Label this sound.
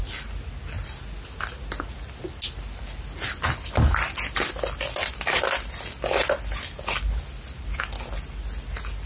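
slime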